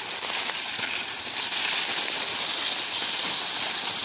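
Dry sugarcane leaves and trash rustling and crackling as a cane stalk is pulled and handled, with louder crackles about two seconds in and again a little after three seconds.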